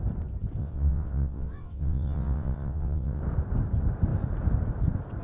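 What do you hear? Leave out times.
Spades and boots thudding into loose soil as pine seedlings are tamped in, over a constant heavy low rumble, with people talking in the background.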